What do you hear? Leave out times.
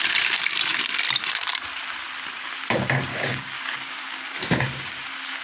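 Fresh clams in their shells sizzling in hot oil with sautéed vegetables, just after being tipped into the pan.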